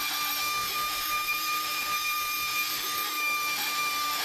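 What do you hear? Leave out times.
Cordless stick vacuum running steadily with a high motor whine over a rushing hiss while its lit brush head is pushed over a rug.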